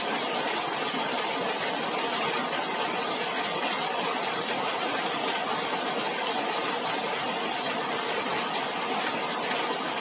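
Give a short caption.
Heavy rain beating steadily on a zinc sheet roof: a dense, even patter with no let-up.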